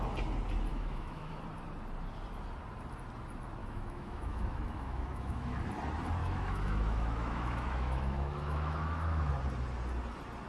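City street traffic. A motor vehicle's engine passes close by in the second half, a low hum that shifts slightly up and down in pitch before fading about a second before the end.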